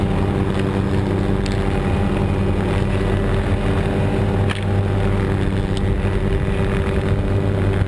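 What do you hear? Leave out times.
Helicopter running steadily in flight, a constant drone with several steady tones, heard from the open side with wind rushing over the microphone.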